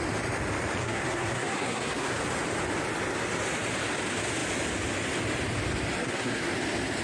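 Steady rush of flowing water from the river and falls, with wind rumbling on the microphone.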